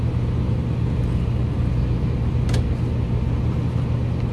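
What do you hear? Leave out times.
Steady low hum of background machinery, with a few light clicks and knocks from hands working among the wiring and steering column under a car dashboard.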